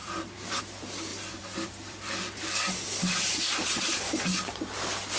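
A hand rubbing and brushing over the turned surface of a honey locust wood bowl on a lathe: a series of soft swishes that get stronger about halfway through, over a faint steady low hum.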